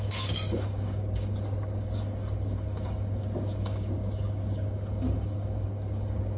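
Cutlery clinking against plates during a meal: a few sharp clinks in the first second, then lighter scattered taps, over a steady low hum.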